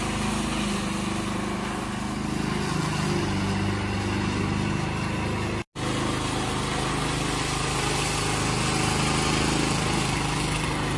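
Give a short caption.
Petrol rotary push mower engine running steadily under load while cutting grass.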